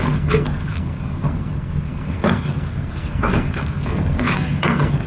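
A black plastic spatula stirring and scraping a thick onion-tomato-curd masala around a non-stick kadai, with irregular scraping strokes about once a second. The masala sizzles lightly as it fries over medium-high heat.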